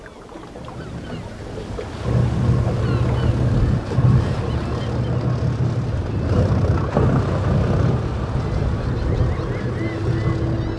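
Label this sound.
boat engine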